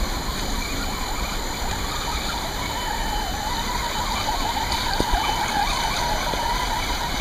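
Traxxas Summit RC crawler's electric motor and drivetrain whining as the truck churns through shallow creek water and mud. The pitch wavers with the throttle, over a low rumble.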